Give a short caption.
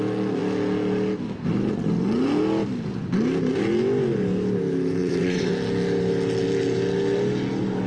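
Mud-bog truck's engine held at high revs as it plows through a mud pit.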